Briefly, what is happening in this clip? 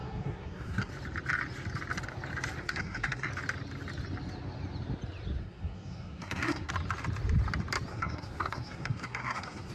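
Plastic toy model cars being handled and rolled on a surface.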